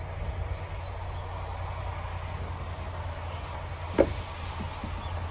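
A single sharp knock about four seconds in, a goat's hoof striking the wooden plank ramp, over a low steady background rumble.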